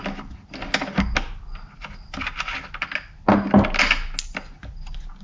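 Skate tool unscrewing the kingpin nut on a skateboard truck, then the small truck parts pulled off the kingpin by hand: a string of small clicks and knocks, with the loudest clatter a little past halfway.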